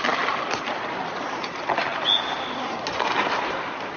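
Ice hockey practice: skate blades scraping across the ice and several sharp cracks of pucks struck by sticks, in an empty arena.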